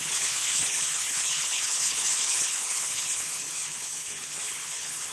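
Toor dal and rice dosa batter sizzling steadily on a hot cast-iron tawa as it is spread thin, easing off slightly toward the end.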